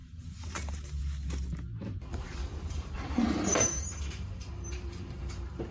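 A glazed ceramic bowl being handled on a metal store shelf, with one sharp clunk about three and a half seconds in over a low rumble of handling noise.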